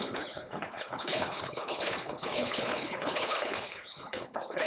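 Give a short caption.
Oyster shells clattering as they slide off a conveyor and tumble down a stainless-steel chute into a mesh bag: a dense, continuous run of clinks and knocks.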